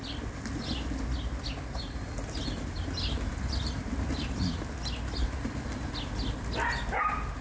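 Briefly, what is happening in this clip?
Flock of racing pigeons at a loft.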